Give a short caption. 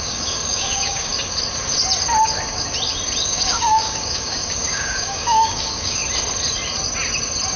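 Forest ambience: a steady high-pitched insect chorus with several birds calling over it in scattered chirps and falling whistles.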